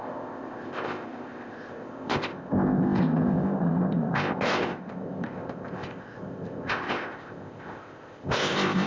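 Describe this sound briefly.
Thunderstorm: a steady rushing noise with rumbling swells, broken by many short, sharp cracks.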